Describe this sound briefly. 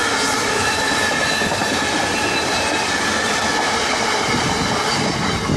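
Container wagons of a Class 66-hauled intermodal freight train passing at speed, a steady loud run of wheel-on-rail noise.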